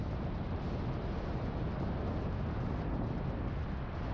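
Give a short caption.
Wind buffeting the camera's microphone, a loud, steady low rumble.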